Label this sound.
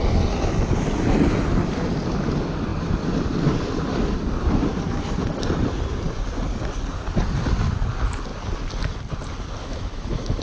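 sled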